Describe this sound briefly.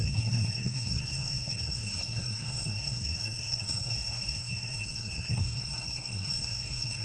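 Cicadas droning in one steady, unbroken high-pitched tone, with a low rumble underneath.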